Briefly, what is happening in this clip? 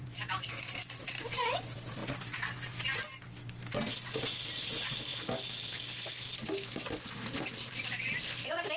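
Kitchen tap water running into a stainless steel sink while dishes are scrubbed with a dish wand and rinsed, with frequent clinks and knocks of dishes against each other and the sink.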